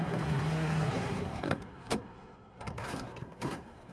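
A vehicle engine running, fading away over the first second or so, then a few short, sharp knocks.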